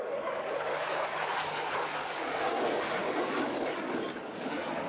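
Jet engine noise from a canard-delta fighter jet in display flight overhead: a steady, hissing jet sound that swells slightly around the middle and eases a little toward the end.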